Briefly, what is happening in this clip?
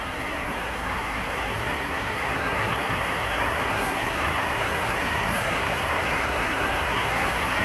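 PACCAR MX 410 bhp diesel engine of a DAF XF105 tractor unit idling.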